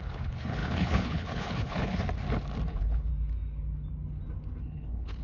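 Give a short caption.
Plastic bags crinkling and rustling as a cooler is unpacked and repacked, loudest in two long stretches, over a steady low rumble.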